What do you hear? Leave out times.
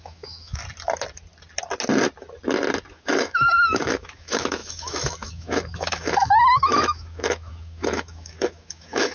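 Crunching and chewing of hard chunks of cornstarch eaten by the mouthful, a rapid run of crisp crunches. A small dog whines now and then.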